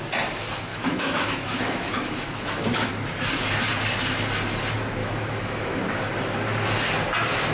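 Irregular rasping, rubbing strokes, like scraping or sanding, over a low steady hum.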